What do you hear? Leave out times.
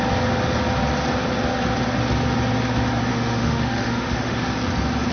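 Compact ride-on tractor's engine running steadily with its mower deck and collector fan whirring as it vacuums up fallen leaves through a hose into a rear hopper. A constant drone with several held tones over a hiss.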